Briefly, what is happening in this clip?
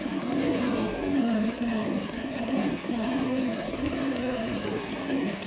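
Husqvarna TE300i two-stroke single-cylinder enduro motorcycle being ridden on a muddy trail. Its engine pitch rises and falls as the throttle is opened and closed.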